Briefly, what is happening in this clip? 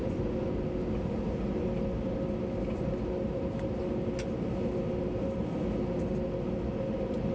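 Cabin noise inside an Airbus A321-200 taxiing after landing: a steady drone from the engines at idle and the cabin air, with two steady hum tones, and a few faint clicks.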